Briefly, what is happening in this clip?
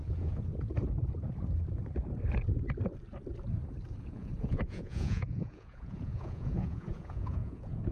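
Wind buffeting the microphone in a heavy low rumble, with choppy water splashing and knocking against the hull of a Hobie Mirage Adventure Island sailing kayak under sail.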